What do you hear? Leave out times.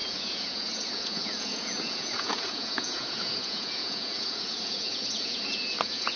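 Outdoor nature ambience.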